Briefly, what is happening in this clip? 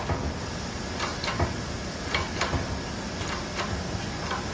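Hydraulic shop press under load as it pushes against rusted-in propeller mounting bolts, giving about a dozen irregular sharp metal clicks and ticks over a steady hiss.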